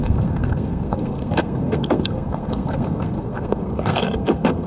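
Thick potato noodles being slurped and chewed, with sharp wet mouth clicks and a longer slurp about four seconds in, over a steady low rumble.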